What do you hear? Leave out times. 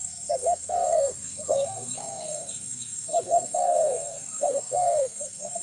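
Spotted dove cooing over and over, a long series of low, rounded coos in short phrases with brief pauses between them.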